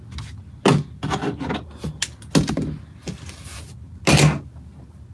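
A few sharp knocks and clicks of things handled on a desk, with lighter ticks between. The loudest, fullest knock comes about four seconds in.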